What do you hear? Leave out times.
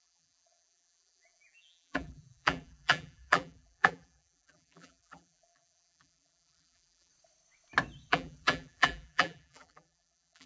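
Hammer blows on wood, most likely nailing floor boards or trim strips.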